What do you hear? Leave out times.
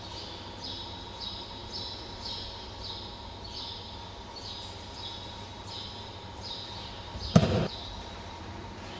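Aikido breakfalls.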